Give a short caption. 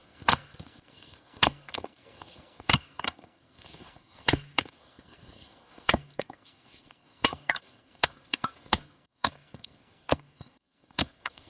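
Axe splitting firewood on a wooden chopping block.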